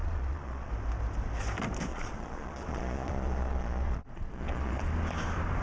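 Outdoor street noise: a steady low rumble with a few sharp clicks about one and a half seconds in and again near the end, broken by a brief dropout about four seconds in.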